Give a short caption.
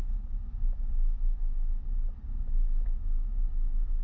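Steady deep rumble inside a moving car's cabin: engine and tyres on a wet road.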